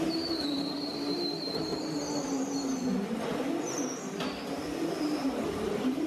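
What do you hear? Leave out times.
Electric Crazy Cart drift karts running on a concrete floor: a motor whine that wavers up and down in pitch with speed, and high squeals from the wheels sliding as they drift.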